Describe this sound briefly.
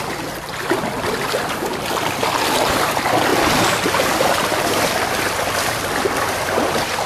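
Shallow river water splashing and running around elephants' legs as they wade through it, an uneven wash of small splashes.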